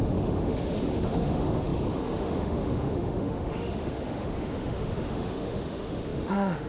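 Surf breaking on the shore with strong wind buffeting the microphone, a steady dense rush. A brief grunt-like voice sound comes near the end.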